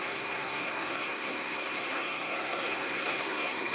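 Blower fan of an Incinolet Carefree Deluxe electric incinerating toilet, its cover off, running steadily: an even airy whir with a faint steady high tone. A single light click near the end.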